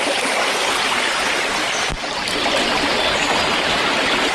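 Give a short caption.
Woodland stream running steadily over rocks.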